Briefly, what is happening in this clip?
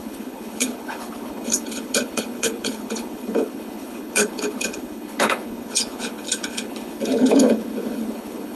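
Scattered sharp metal clinks and taps as a knife is fitted into a steel-tube knife maker's vise and its clamping bolt is worked, some in quick clusters.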